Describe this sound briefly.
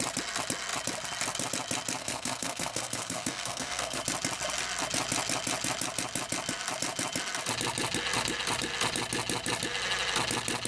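Small homemade camstopper hit-and-miss engine running, its valve gear and governor giving a rapid, even clicking. The builder says it still doesn't hit and miss quite right.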